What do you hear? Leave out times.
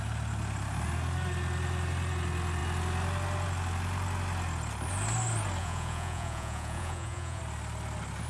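New Holland TS90 tractor's diesel engine running under load as the tractor pushes earth with its front blade.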